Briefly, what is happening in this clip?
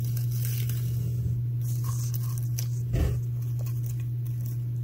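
Winter white dwarf hamster moving through wood-shavings bedding: light rustling and crackling of the shavings.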